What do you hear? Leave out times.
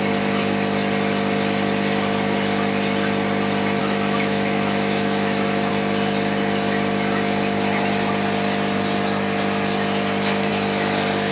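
Steady electrical hum from aquarium equipment, the air pump and filter, over an even hiss from the air-stone bubble curtain.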